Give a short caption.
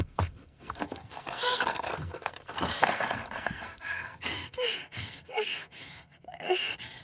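A woman gasping and panting in panic, in repeated ragged bursts, with scattered thunks and clicks of things being handled.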